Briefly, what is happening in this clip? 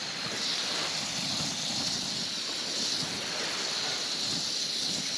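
Portable gas burner running flat out with a steady hiss, its flame held on rain-damp firewood to get a fire started.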